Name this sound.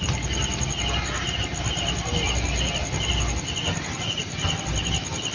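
cricket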